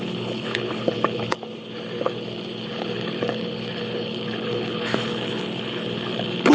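Steady low hum of a home aquarium, with a few faint clicks in the first two seconds and one sudden loud short burst near the end.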